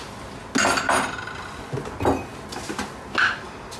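Kitchen dishes clinking and knocking as they are handled and set down on a countertop: about five sharp clinks with a short ring, the loudest about a second in and again near the end.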